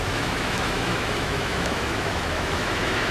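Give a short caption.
Steady outdoor background noise of a town street, with no distinct event.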